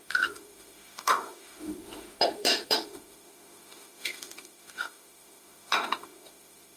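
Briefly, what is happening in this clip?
Eggs cracked one after another into a glass mixing bowl: a series of sharp knocks of shell against the bowl, with crackling as the shells are pulled apart and set down.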